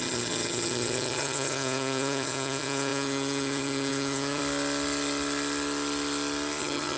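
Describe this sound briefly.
Portable fire pump engine running at high revs under load, driving water through the hoses to the nozzles.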